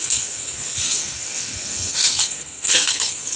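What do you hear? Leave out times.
Footsteps crunching through dry leaf litter and brushing past undergrowth, in irregular crackles that are loudest mid-way as the walker passes close. A steady high-pitched insect drone runs beneath.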